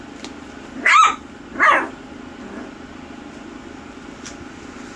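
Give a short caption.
Three-week-old miniature Bordoodle puppies yipping.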